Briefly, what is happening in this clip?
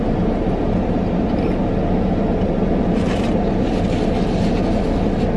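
Steady low hum of a parked car's engine idling with its climate fan running, heard from inside the cabin.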